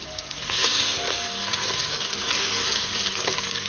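Eggs and shredded ginger sizzling in the inner pot of an electric pressure cooker, stirred with a spatula that scrapes and clicks against the pot. The sizzle grows louder about a second in.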